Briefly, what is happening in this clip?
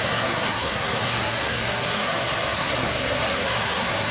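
Steady drone of a towing motor boat's engine running alongside, over a continuous rush of water along the hull and wind on the microphone.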